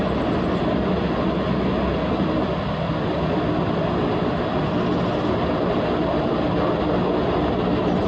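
Steady drone of jet engines at an airport, an even rushing noise with a faint hum in it.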